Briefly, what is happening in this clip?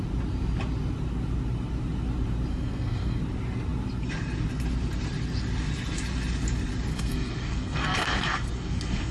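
Hot oil sizzling faintly in a frying pan over a steady low hum.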